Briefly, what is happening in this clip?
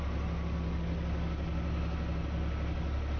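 Universal U445 DT tractor's four-cylinder diesel engine running steadily while driving, heard from inside the cab.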